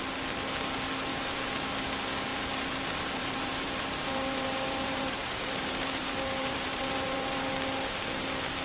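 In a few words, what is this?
electrical hum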